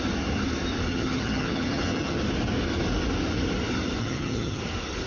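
A train running past on the line, a steady rumble and rush of noise that swells toward the middle and begins to fade near the end as it moves away.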